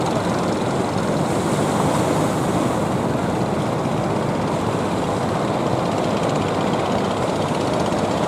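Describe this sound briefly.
Steady drone of several wooden fishing boats' inboard engines running at speed.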